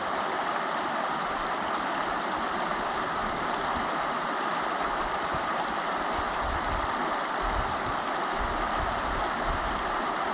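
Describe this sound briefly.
River water rushing steadily over a stony bed.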